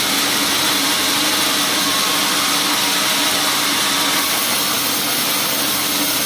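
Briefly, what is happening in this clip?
Band sawmill running steadily while its blade rips a teak log lengthwise, a continuous sawing noise over a steady machine hum.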